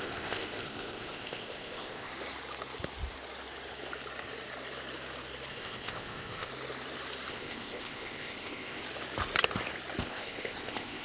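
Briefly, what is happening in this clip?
Small woodland creek running and trickling steadily, slowly growing a little louder.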